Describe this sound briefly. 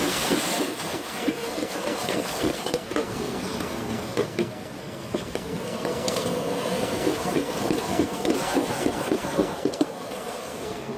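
Gas wok burner running with food sizzling in the wok.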